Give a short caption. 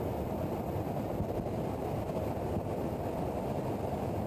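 Steady low roar of a KC-135 tanker in flight, heard from inside the boom operator's station: engine and airflow noise that stays even throughout.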